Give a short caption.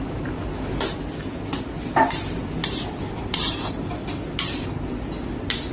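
A spatula stirring a thick cream sauce in a nonstick pan.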